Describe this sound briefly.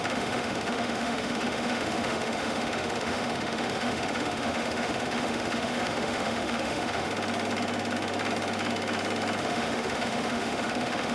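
Film projector running: a steady mechanical whirr with no change throughout.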